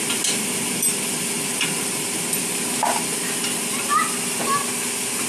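Sharp metallic clicks and taps, a few seconds apart, from hand tools on the parts behind a car's front wheel during a manual wheel alignment. They sit over a steady hiss.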